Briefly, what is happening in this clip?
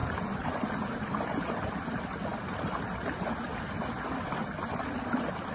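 Small shallow stream running steadily over a short cascade into a pool, an even rush of water.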